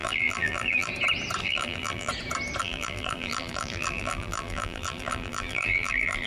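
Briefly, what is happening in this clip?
A clock ticking quickly and evenly.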